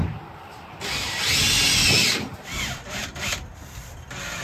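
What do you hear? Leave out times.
Cordless drill-driver fastening 4 mm laminated plywood side panels inside a van's cargo bay. It runs in about four short bursts, its whine rising in pitch. Sharp single knocks fall between the bursts.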